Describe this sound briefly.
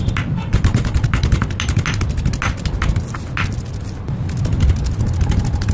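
Chalk pieces being crushed and ground with a marble pestle in a marble mortar.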